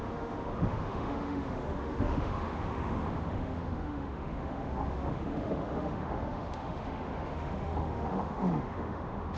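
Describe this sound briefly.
Street traffic noise heard from a moving bicycle: passing cars and a low, fluctuating rumble of wind buffeting the chest-mounted GoPro microphone, with occasional sharp clicks and knocks.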